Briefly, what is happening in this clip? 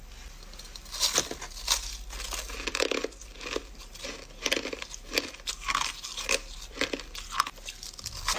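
Crushed ice being bitten and chewed.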